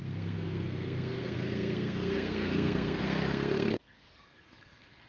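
A motorcycle engine running close by, getting louder as it approaches, then cut off abruptly about three and a half seconds in, leaving quiet outdoor background.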